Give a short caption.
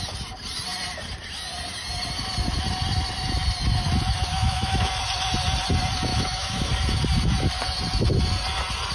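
Radio-controlled model truck running: a steady high electric-motor and gear whine over a rough, crackly low rumble.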